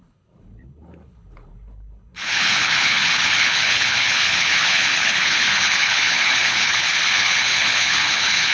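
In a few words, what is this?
gas fire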